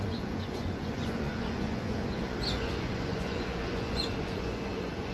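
A few short, high squeaks from a wild common myna, the clearest about two and a half and four seconds in, over a steady low hum and rumble.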